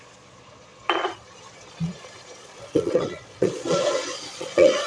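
Metal spoon stirring a watery onion-tomato masala in a metal cooking pot, scraping and knocking against the pot in short bursts, most of them in the second half.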